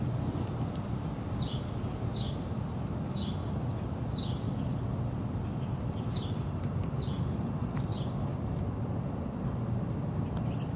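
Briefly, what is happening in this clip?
Outdoor ambience.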